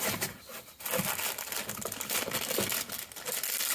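Clear plastic bag crinkling and rustling as it is handled and opened by hand. The crinkling turns dense and continuous from about a second in, after some quieter handling.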